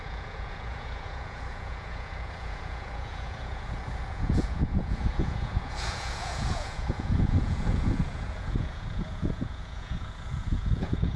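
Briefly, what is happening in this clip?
A heavy vehicle's engine running with a steady low rumble.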